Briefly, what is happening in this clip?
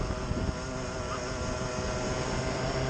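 Onboard sound of a racing kart engine at speed.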